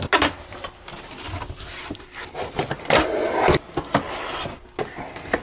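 Unboxing sounds: packing tape being slit on a large cardboard box, then cardboard flaps pulled open and plastic packaging rustling, with two sharp clacks a little past the middle.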